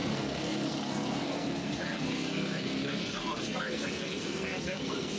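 Several go-kart engines running together at racing speed, a steady drone of overlapping engine tones.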